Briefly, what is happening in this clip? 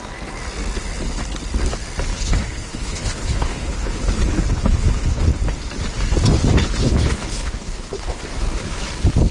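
Mountain bike riding down a wet dirt singletrack. Wind buffets the bike-mounted microphone over a steady low rumble of tyres on the trail, with scattered knocks and rattles as the bike goes over bumps.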